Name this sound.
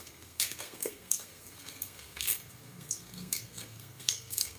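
pandan leaves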